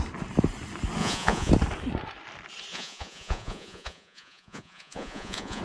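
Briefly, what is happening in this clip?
Mountain bike riding over sandstone rock.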